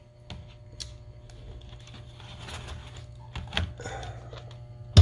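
Scattered light clicks and taps from an HP 15 laptop's plastic case and bare metal keyboard plate being handled by hand during disassembly, with a louder knock near the end.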